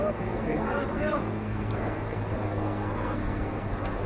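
Distant voices of footballers and spectators calling out across the ground, over a steady low hum and some wind on the microphone.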